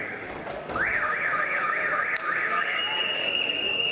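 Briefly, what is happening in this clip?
Shrill whistles over hall noise: a quick run of rising sweeps.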